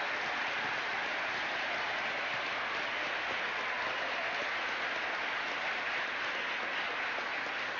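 A large audience applauding steadily after the end of a speech passage.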